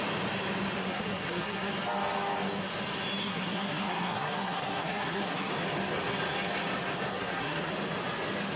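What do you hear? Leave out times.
BNSF empty coal train with SD70ACe and ES44AC diesel-electric locomotives passing. The engines hum louder as they approach.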